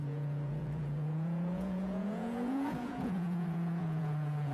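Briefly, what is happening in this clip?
A drift car's engine revving up and down while the tyres squeal in a slide.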